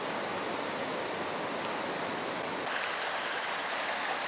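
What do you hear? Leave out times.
River water rushing steadily over rocks in shallow rapids.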